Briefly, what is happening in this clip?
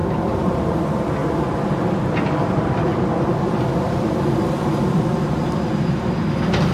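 Steady low engine drone.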